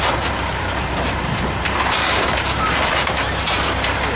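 Wooden farm hay wagon rattling and clanking as it is towed along, with a few sharper knocks, over a steady low drone.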